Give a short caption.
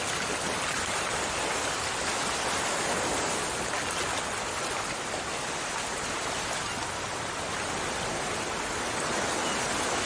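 Hot oil sizzling steadily as chopped onions fry in a pot.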